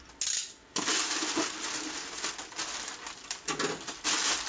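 Packing paper rustling and crumpling as it is handled and pulled out of a cardboard box, with a short, sharp, loud noise about half a second in.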